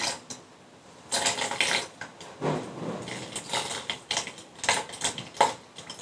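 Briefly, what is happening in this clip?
Melted chocolate being poured into a silicone mould: faint, irregular wet splats and drips as the thick stream lands in the cavities.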